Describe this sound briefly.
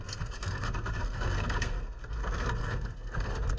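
Prairie dogs scrambling over a wire-mesh cage floor: dense, irregular scratching, clicking and rattling of claws on the wire, with low thumps and rumble as they nose and bump against the camera.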